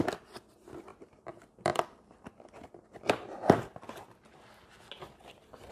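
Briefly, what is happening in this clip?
A paperboard box being opened and unpacked: irregular rustling, scraping and crinkling of cardboard and tissue paper as flaps are pulled and the packed tray is slid out.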